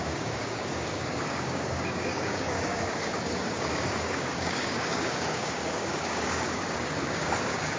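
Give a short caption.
Steady rushing wash of floodwater running down a flooded street, with faint voices in the background.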